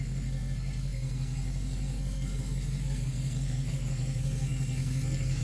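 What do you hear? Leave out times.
LS-swapped car's V8 engine just fired up after sitting over the winter, running at a steady idle.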